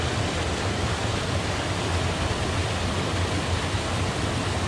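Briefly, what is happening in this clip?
Waterfall's steady rush of falling water.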